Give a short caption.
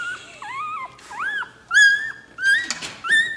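Day-old puppy crying in a string of short, high squeaks and whines, one after another, each rising and falling in pitch.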